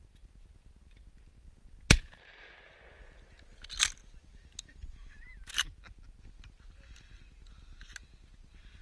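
A single shotgun blast about one and a half seconds in, echoing briefly, followed by two weaker sharp cracks about two and four seconds later.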